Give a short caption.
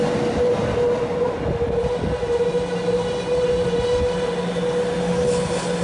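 Amtrak passenger train pulling into the station: a rapidly repeating high ringing as it approaches.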